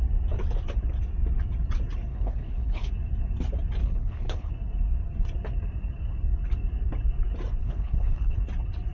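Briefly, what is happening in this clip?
Towboat's outboard engine idling steadily under a heavy low rumble of wind on the microphone, with scattered light clicks and knocks throughout.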